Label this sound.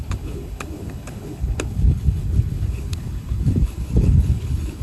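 wind noise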